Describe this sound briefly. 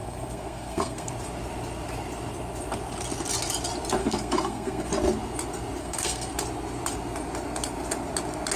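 Toys clattering and clicking as a baby handles and knocks them about.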